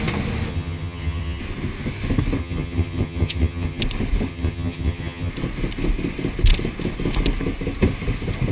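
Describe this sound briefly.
Sailboat's engine running steadily under way, a dense low throb.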